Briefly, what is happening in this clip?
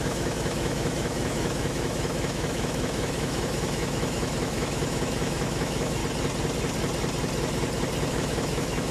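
Steam launch Consuta's reciprocating steam engine running steadily, its spinning cranks, connecting rods and valve gear making a fast, even mechanical beat.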